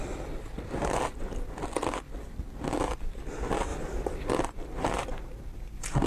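Shaved ice being bitten and chewed: a run of crisp, powdery crunches, about one or two a second. The audio is sped up to 1.25 times.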